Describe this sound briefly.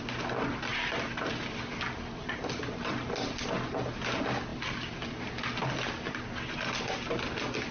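A spoon stirring and scraping a thick, Oobleck-like slime mix in a bowl, with hands squishing through it: many small irregular clicks and scrapes over a faint steady hum.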